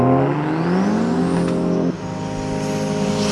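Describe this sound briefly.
Turbocharged classic Mini accelerating hard, its engine pitch climbing through the gears.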